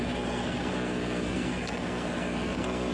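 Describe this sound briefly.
Two-stroke gas chainsaw held at steady high revs, cutting through a palm trunk.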